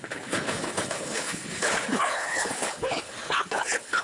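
Skateboard clattering on pavement: a rapid run of sharp clacks and knocks from the wheels and board, with voices calling out among it.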